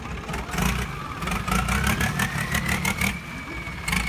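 Long-tail boat's big inboard engine, driving a long propeller shaft, revving up. It swells in loudness about a second in, then its pitch climbs steadily for about two seconds and holds high, with a rattle running through it.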